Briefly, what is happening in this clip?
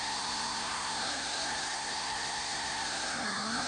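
FPV racing quadcopter's brushless motors and propellers whining, the pitch rising and falling with the throttle as it swoops and turns.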